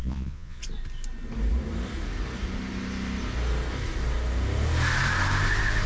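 Volkswagen Polo 1.0-litre TSI three-cylinder turbo petrol engine accelerating, heard from inside the cabin: the engine note comes in about one and a half seconds in and climbs in pitch as the revs rise, with a brief hiss a little past halfway.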